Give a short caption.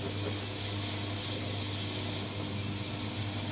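Iwata airbrush hissing steadily as it sprays fine paint detail.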